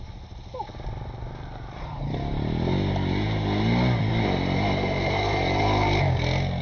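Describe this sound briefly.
Small off-road engines running on a hill climb. First the Tao Tao 125 pit bike runs at low revs; its riders say it is acting weird and suspect a flooding carburettor.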